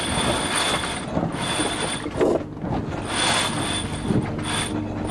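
Sailboat sheet winch clicking in repeated bursts as a sheet is wound in during a tack.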